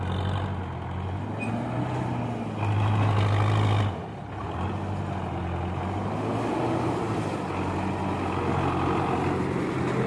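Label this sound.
tractor engine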